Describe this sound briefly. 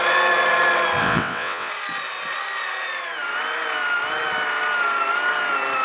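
Small electric motor of a toy pottery wheel running steadily with a whine of several pitches, while wet clay is centred by hand on the spinning wheel head.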